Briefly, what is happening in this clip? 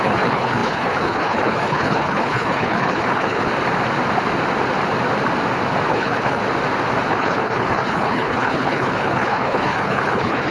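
Water of a small rocky waterfall cascading over boulders into a pool.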